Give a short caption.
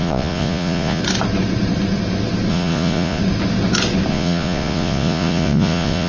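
A few light metallic clicks and scrapes spread out, from a hand tool turning bolts down on an engine's cam cover, over a steady low hum.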